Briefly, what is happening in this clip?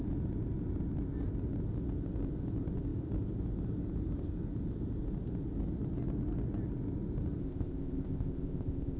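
Steady low cabin rumble of a Boeing 757's jet engines and airflow during the climb after takeoff, heard from inside the passenger cabin.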